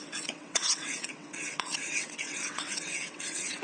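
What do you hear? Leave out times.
Metal fork stirring a pan of hot milk as a wheat-flour and milk batter is poured in, with quick, irregular clinks and scrapes against the pan. The mixture is stirred briskly so that it does not form lumps.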